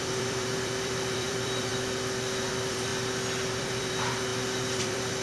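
Steady mechanical background hum holding a few fixed tones, with a couple of faint light clicks about three and a half and four and a half seconds in.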